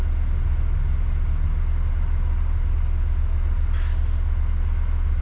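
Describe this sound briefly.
Steady low rumble of a bus on the move, its engine and road noise running evenly, with a couple of faint clicks or rattles.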